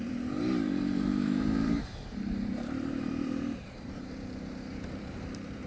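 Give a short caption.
Honda XR 250 Tornado's single-cylinder four-stroke engine under way.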